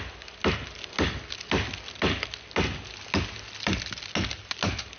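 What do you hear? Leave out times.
Small SOG hatchet chopping into a thick poison ivy vine on a tree trunk.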